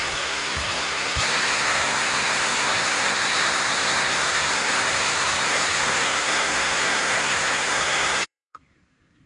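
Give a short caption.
Steady rush of a waterfall, loud and even.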